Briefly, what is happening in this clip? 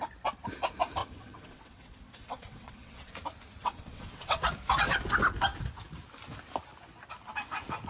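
Chickens clucking in short, scattered calls.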